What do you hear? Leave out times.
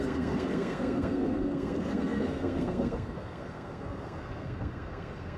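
A train passing on the line, with rail noise throughout.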